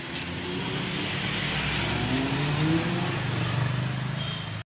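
Vehicle engine running in street traffic, accelerating with its pitch rising about two to three seconds in. The sound cuts off abruptly near the end.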